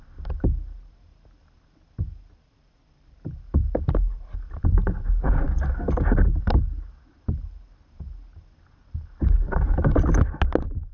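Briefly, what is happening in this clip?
Water sloshing in a bait bucket of live shiners, heard from under the water inside the bucket.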